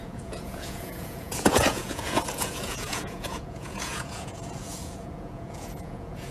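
A disposable takeaway food container being handled, its lid rubbing and scraping as it comes off, with a sharp knock about one and a half seconds in and smaller clicks after.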